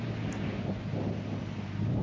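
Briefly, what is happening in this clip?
Nissan Y62 Patrol's petrol V8 running at low revs while backing a caravan, with two brief rises and falls in revs.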